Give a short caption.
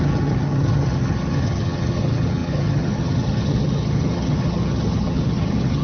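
BNSF diesel locomotive running steadily as it moves off along the track, a continuous low engine drone with a fainter steady whine above it.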